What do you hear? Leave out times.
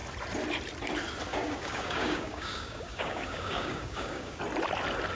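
A hooked bass splashing and thrashing at the water's surface beside the boat as it is reeled in, a string of irregular splashes, with a steady low wind rumble on the microphone.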